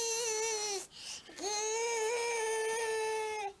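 A toddler imitating a drill with their voice: two long, high-pitched, steady tones, the first about a second long, then after a brief break a longer second one.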